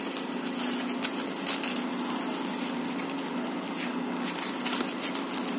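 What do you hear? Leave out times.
Crinkling of a plastic packaging sleeve and scattered small clicks and taps as a smartphone is unwrapped and handled, over a steady low hum.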